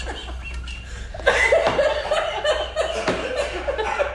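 A group of people laughing at a table: low chuckling at first, then a louder burst of hearty laughter about one and a half seconds in.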